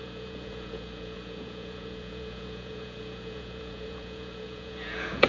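Steady electrical hum; near the end a child's footsteps start on the stairs, a quick run of taps and knocks.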